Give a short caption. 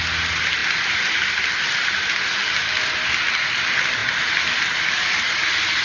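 Model electric train passing close on the layout: a steady hiss of small wheels rolling on the rails.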